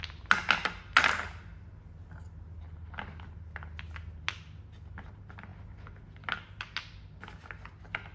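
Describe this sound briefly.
Solid linden-wood balls knocking against each other and dropping into a wooden bowl: a run of sharp wooden clicks, with a few longer clatters where several balls tumble in together.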